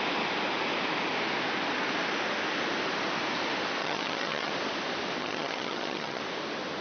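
Water released from a dam boiling up out of its outlet into a concrete channel: a steady rush of churning water that eases slightly toward the end.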